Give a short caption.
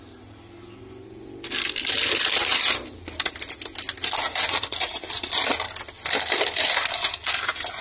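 Paintbrush scrubbing and dabbing paint onto rough expanding foam.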